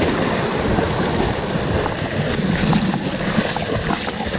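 Seawater splashing and rushing close by as a kayak moves through it: a steady wash with a few small splashes.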